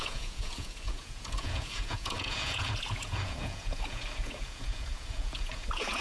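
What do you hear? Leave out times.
Knocks and scrapes of feet and gear inside a small aluminium jon boat, over a steady low rumble.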